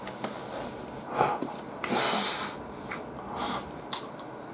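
Loud, sharp breath through the nose about two seconds in, lasting under a second, and a shorter one about a second later, from a man eating. A few light clicks of chopsticks against an aluminium bento tray.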